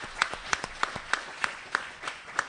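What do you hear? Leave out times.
Audience applauding.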